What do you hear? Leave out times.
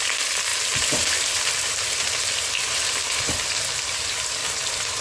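Freshly added chopped onion and garlic sizzling in hot oil in a pot, a steady frying hiss that slowly grows quieter.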